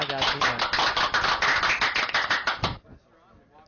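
Hand clapping close by: a loud run of quick claps over the tail of a voice, cutting off suddenly about three seconds in.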